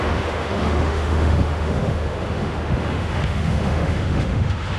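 Motor yacht underway at sea: wind buffeting the microphone and water rushing along the hull over a steady low engine drone.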